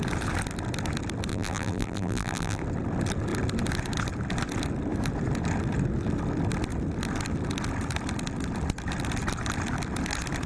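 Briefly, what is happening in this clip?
Mountain bike ridden along a dirt forest trail, heard close up: steady wind buffeting on the microphone and knobby tyres rumbling over the ground, with frequent small rattles and knocks from bumps.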